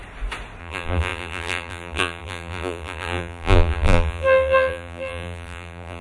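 Fork and plate clinking on a kitchen table, then two heavy knocks as a chair is pushed back and a person rises, followed by a short high-pitched squeak in about three pulses.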